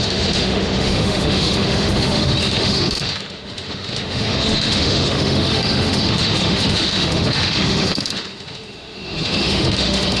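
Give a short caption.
City bus heard from inside near the front while driving: steady engine and road noise with a low hum.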